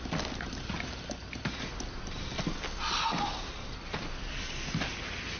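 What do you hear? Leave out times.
Heavy boots stepping onto and across dirt.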